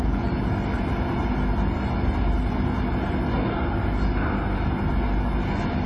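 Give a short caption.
Hushed snooker arena ambience: the steady low hiss and murmur of a quiet, watching crowd.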